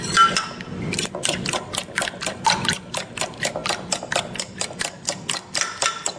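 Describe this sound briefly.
Metal fork beating eggs in a ceramic bowl.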